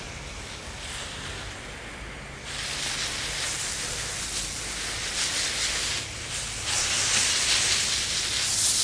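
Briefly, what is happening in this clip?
Hose-end sprayer on a garden hose spraying insecticide mix over shrubs.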